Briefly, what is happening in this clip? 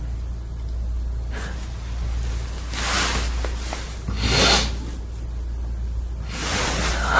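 A woman crying without words, her sobbing breaths coming out noisily.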